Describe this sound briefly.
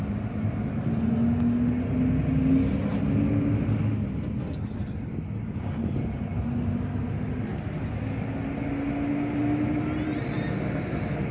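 Coach engine and road noise inside the passenger cabin of a moving bus, the engine note rising several times as it pulls through the gears.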